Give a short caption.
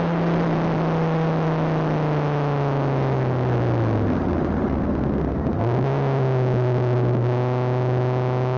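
Dodge Viper RT/10's V10 engine under full throttle, heard from the cockpit.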